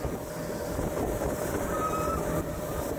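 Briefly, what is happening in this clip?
Outboard motor of a speedboat running at speed, with wind buffeting the microphone and the churning wake hissing.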